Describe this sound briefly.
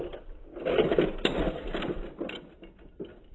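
Electric drive motors and plastic tracks of a Lego remote-control tank whirring steadily as it strains to climb a concrete step.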